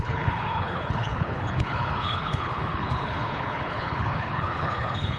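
Athletic shoes squeaking on a gym floor, several short squeals, with a few sharp smacks, over the steady hubbub of a busy sports hall.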